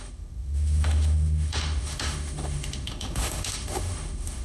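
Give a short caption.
Diagonal wire cutters working a length of red electrical wire: rubbing and handling with several sharp clicks of the cutter jaws.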